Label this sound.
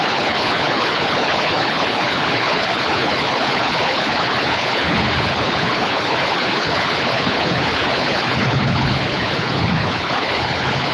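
rain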